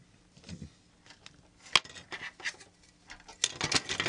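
Plastic model kit sprue being handled and turned over, its parts clicking and rattling lightly: one sharp click about two seconds in and a clatter of quick rattles near the end.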